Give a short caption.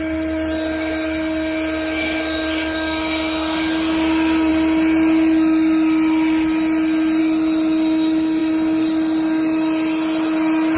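Handheld leaf blower running steadily, blowing snow: a high, steady whine over the rush of air.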